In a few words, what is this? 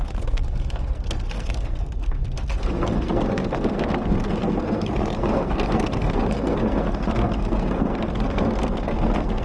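hail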